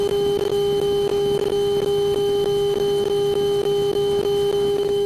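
Steady high-pitched electrical hum in a light aircraft's cockpit audio feed, with faint regular pulses about three times a second.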